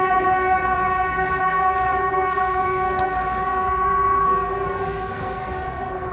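Swedish outdoor public-warning siren ("Hesa Fredrik") sounding one steady held note, easing slightly in level about two-thirds of the way through. This is the siren's scheduled quarterly test.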